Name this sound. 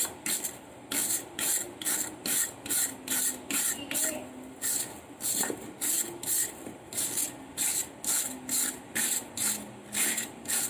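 wire brush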